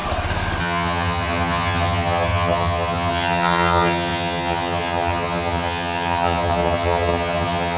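Motorcycle engine running at low speed as the bike is ridden through a shallow rocky stream, with water splashing around the wheels. It gets louder for a moment about three and a half seconds in.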